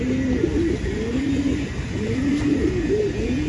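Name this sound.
pigeon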